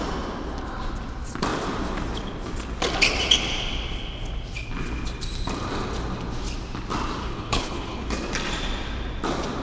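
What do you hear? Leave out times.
A tennis ball being bounced and struck with racquets during play on an indoor hard court, a string of sharp hits with short shoe squeaks between them, echoing in a large hall.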